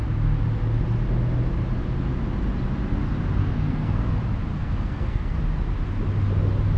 Kamogawa river, Kyoto - river flow, ambience